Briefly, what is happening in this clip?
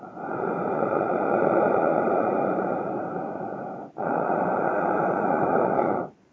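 A person breathing heavily and slowly from inside a cloth shopping bag.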